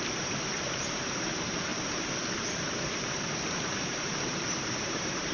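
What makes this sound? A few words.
insects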